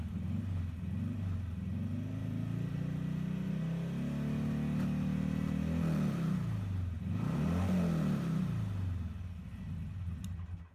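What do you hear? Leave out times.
Harley-Davidson V-twin motorcycle engine starting and being revved repeatedly, its pitch rising and falling.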